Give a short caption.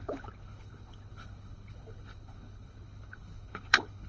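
Small splashes and sloshing of shallow water at the rocks as a hooked kingfish is brought in to the shore.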